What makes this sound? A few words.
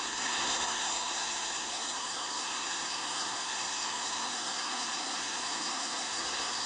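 tractor engine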